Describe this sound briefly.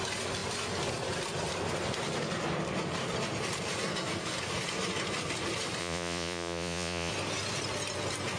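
Red Giant mobile shredder running under load, its slow cutter shafts crunching and grinding scrap engine parts and metal, with a steady low machine hum under constant metallic rattling.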